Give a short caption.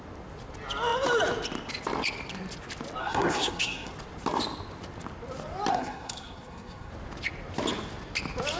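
Tennis rally on a hard court.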